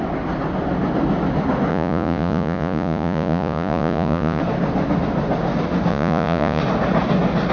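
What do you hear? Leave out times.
Passenger cars of a steam excursion train rolling past close by, their wheels clicking over the rail joints.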